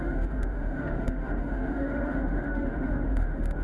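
Wind rumbling steadily on the microphone of a camera on a bicycle being ridden along a wet road, with a steady hum under it.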